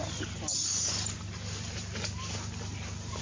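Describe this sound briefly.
Outdoor ambience around a group of macaques: faint background voices and a steady low hum, with scattered small clicks and rustles.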